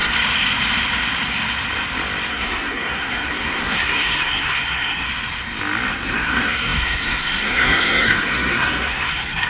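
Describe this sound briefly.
Dirt bike engine running hard and revving up and down through the gears, heard up close from the bike's own camera.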